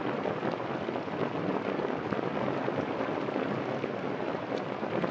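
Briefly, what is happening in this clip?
Rain falling steadily on forest leaves and rock: an even hiss.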